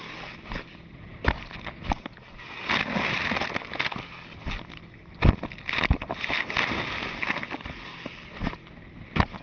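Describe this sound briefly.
Water spray from a slalom water ski hissing and splashing against the camera through hard turns.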